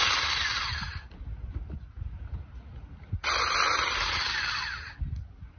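Cordless mini chainsaw running free in two short bursts about two seconds apart, each starting sharply and dying away, its chain just oiled to make it turn smoother.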